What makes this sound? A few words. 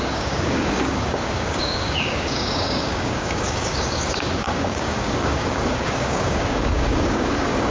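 bird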